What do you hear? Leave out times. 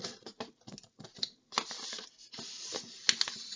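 A sheet of paper being folded and creased by hand: irregular rustling and crinkling with sharp taps as the folds are pressed flat, in bursts separated by short pauses.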